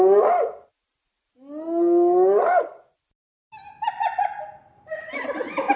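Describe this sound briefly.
Spotted hyena giving two whoops, each a long call rising in pitch. After a short gap comes a stretch of higher, broken, chattering calls.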